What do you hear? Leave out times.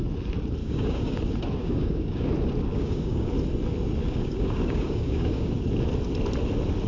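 Heavy wind noise buffeting the microphone of a body-mounted camera on a fast mountain-bike descent, mixed with tyre noise on dirt and light clicks and rattles from the bike.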